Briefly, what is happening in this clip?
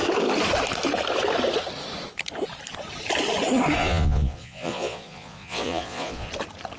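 A baitcasting reel cranked in against a hooked fish, with irregular clicks and rustling handling noise and water splashing as the fish is drawn to the surface.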